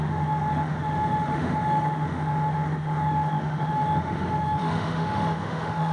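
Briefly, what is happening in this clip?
Boeing 787-8 cabin noise on the ground before takeoff: a steady rush of engines at idle and cabin air, with a constant high-pitched whine and a low hum.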